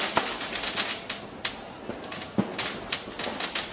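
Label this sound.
fireworks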